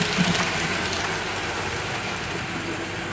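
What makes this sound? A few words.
model train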